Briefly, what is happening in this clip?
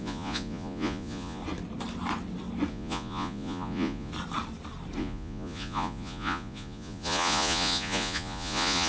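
Crunchy bites into a slab of frosty, snow-like ice, with crackling chewing between them.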